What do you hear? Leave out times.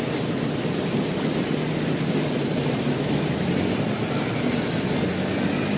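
Steady, low rushing of a fast-flowing river current.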